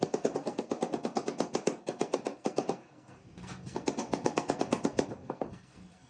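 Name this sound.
rubber mallet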